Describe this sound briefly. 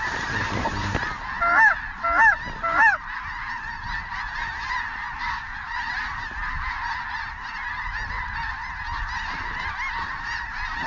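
A huge flock of snow geese calling overhead, a dense steady din of honking.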